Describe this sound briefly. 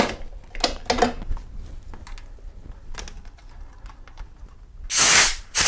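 A Hutchinson Fusion tubeless road tire being worked onto its rim and the wheel handled: scattered clicks and knocks.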